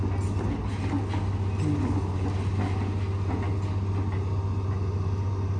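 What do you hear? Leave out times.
Heavy hydraulic excavator (a Liebherr 954) running steadily with a low engine hum, under irregular knocks and clatter of demolition work.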